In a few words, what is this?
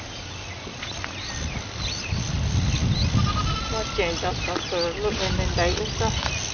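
voices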